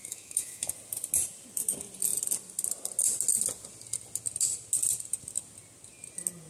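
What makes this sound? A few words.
carabiners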